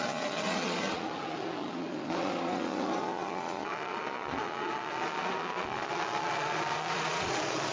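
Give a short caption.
Racing car engines revving hard through the gears, their pitch climbing and dropping again and again, one car after another. The sound changes abruptly several times.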